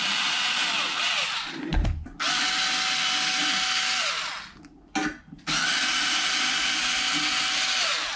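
Small cordless screwdriver running in three spells of two to three seconds each, driving screws into the metal bed-frame rails, with short pauses between and a knock in the first pause; each spell winds down as it stops.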